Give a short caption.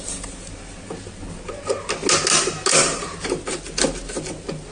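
Small screwdriver clicking and scraping on the screws of a circuit board's terminal block as wires are fastened, with short bursts of handling noise from the wires and board, in irregular clusters of clicks.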